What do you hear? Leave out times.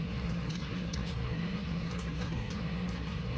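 A Shih Tzu chewing carrot pieces.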